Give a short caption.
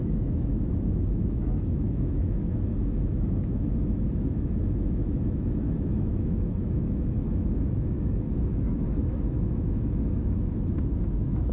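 Airliner cabin noise on the approach to landing: the jet engines and rushing airflow make a loud, steady rumble, with a faint steady hum running through it.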